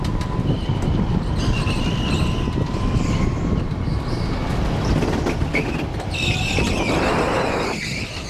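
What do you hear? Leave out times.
Go-kart running at speed, recorded on board with heavy rumble on the microphone and a faint steady motor whine.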